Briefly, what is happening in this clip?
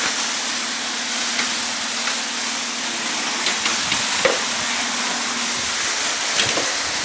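Handling noise from a handheld camera: a few scattered knocks and clicks over a steady hiss.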